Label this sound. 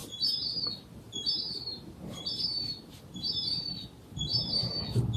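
bird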